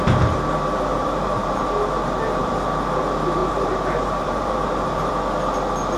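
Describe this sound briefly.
Scattered small clicks and taps of plastic and metal bidet fittings being handled and fitted together by hand.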